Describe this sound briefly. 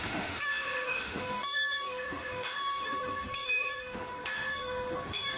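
Steam locomotive passing close by with a hiss of steam. Its coaches follow, their wheels clicking regularly over the rail joints under a steady metallic ringing.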